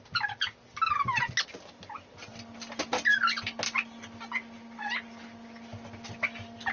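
Rottweiler whining in short, high, wavering squeaks, eager for the ball, with a sharp knock a little over two and a half seconds in.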